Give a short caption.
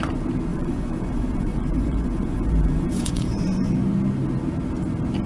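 A steady low background hum.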